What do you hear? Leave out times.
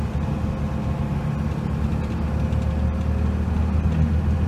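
Cab-interior sound of a 2003 Dodge Ram 3500's 5.9-litre Cummins inline-six turbo diesel running while the truck drives, a steady low drone under tyre and road noise.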